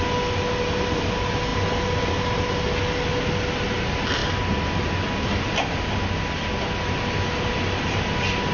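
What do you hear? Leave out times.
Ventilation fans in a livestock truck running steadily, a constant drone with a steady whine and low rumble, broken by a few light knocks.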